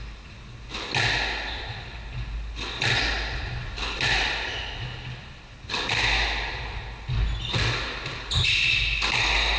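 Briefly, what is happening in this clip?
A squash ball being struck by rackets and hitting the court walls in rallies.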